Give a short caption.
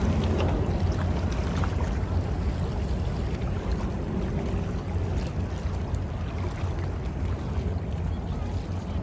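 Outdoor waterfront city ambience: a steady low rumble under a soft wash of noise.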